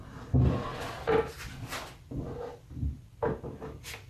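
Handling noises from gloved hands working around a poured panel in a plastic paint tray: a dull thump about half a second in and a sharp knock just after, then softer short taps and rubs as paint drips are wiped from the panel's edge.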